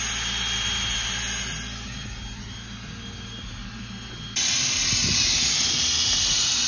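A low steady machine hum for about five seconds, then, starting suddenly about four and a half seconds in, the loud steady hiss of an airless spray gun spraying liquid coating onto a corrugated roof.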